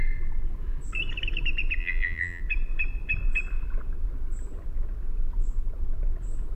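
Bald eagle calling: rapid series of high chittering notes that fall in pitch through the first half, then only short faint high peeps about once a second, over a low rumble.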